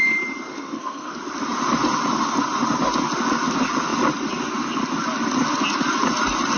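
Steady outdoor street background noise, growing a little louder about a second in, with a short high beep near the start.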